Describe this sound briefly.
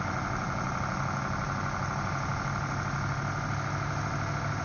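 Caterpillar 3208 V8 diesel engine of a 1986 Ford 8000 truck idling steadily, heard up close at the open engine bay.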